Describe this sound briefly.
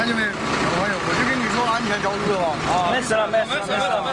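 A heavy vehicle's engine running steadily, a low hum that carries on through several cuts.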